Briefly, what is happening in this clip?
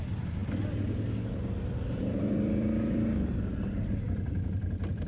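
Can-Am Renegade 800 quad's V-twin engine running under way, heard from on board, its pitch rising and falling repeatedly as the throttle is opened and eased over muddy ground.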